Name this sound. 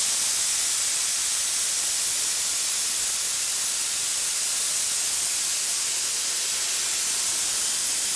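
water spray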